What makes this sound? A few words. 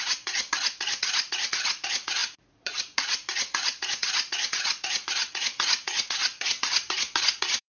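cooking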